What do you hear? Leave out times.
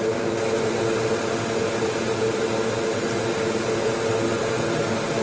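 A bench fume extractor's fan running steadily: an even airy whoosh with a constant low hum in it.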